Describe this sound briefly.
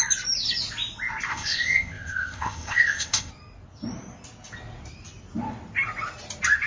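White-rumped shama in a breeding cage singing and calling in a dense, varied run of chirps, whistles and harsher notes, the sounds of a shama in mating condition.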